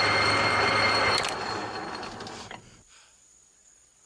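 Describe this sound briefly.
Sustained heavy gunfire dominated by the steady high whine of a spinning M134 minigun.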